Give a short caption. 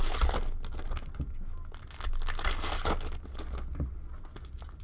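Foil wrappers of Upper Deck hockey card packs being torn open and crinkled by hand, with the cards inside handled and flicked through.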